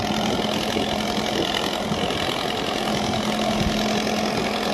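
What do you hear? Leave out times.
Solis tractor's diesel engine running steadily under load as it pulls a plough through the soil.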